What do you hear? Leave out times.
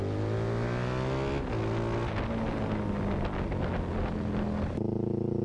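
Motorcycle engine accelerating hard through the gears: its pitch climbs, drops at each upshift and climbs again.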